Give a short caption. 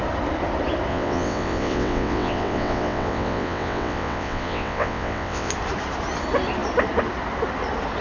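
Scattered short bird chirps over a steady outdoor background hum, with a few light clicks.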